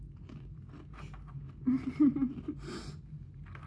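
Crunching and chewing of Cheez-It crackers eaten straight off a plate with no hands, in short irregular crunches. A brief muffled voice sound comes about two seconds in.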